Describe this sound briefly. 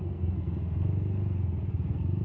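Single-cylinder four-stroke engine of a 200cc Suzuki Satria FU running steadily at low revs in slow stop-and-go traffic, with other motorcycles' engines around it.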